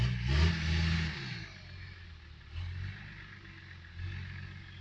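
Off-road 4x4's engine revving up sharply twice in the first second and a half, then dropping back to a lower, steady run with small surges of throttle.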